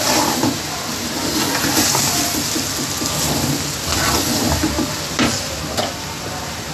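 Wooden spoon stirring and turning boiled rice in a hot aluminium pot of oil, with scraping and a light sizzle. The spoon knocks sharply against the pot once, a little over halfway through.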